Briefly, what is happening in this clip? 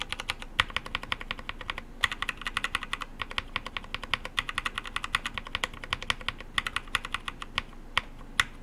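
Rapid, continuous typing on a GK64 hotswap mechanical keyboard with Kailh Speed Silver linear switches, a dense clatter of keystrokes. The switches from the J key rightward are lubricated and those to the left are dry, so both sounds are mixed together.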